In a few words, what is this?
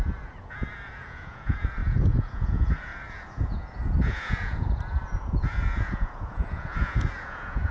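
truck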